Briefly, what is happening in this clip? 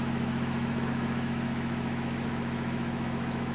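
A steady low mechanical hum, like a motor running at a constant speed, with no other events.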